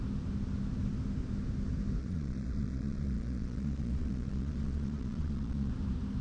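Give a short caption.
Steady, unchanging low mechanical hum with a rumbling noise underneath.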